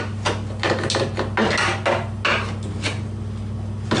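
Irregular clicks and knocks of hand tools working on fasteners behind a car's front wing, with one louder knock near the end. A steady low hum runs underneath.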